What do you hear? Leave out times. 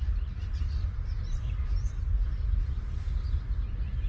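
Songbirds chirping and calling.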